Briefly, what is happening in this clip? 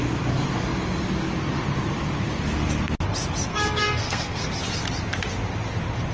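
Steady background rumble of road traffic.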